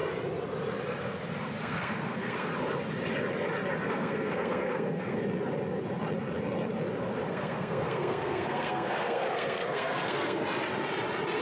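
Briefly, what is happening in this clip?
U.S. Air Force Thunderbirds F-16 fighter jets passing overhead.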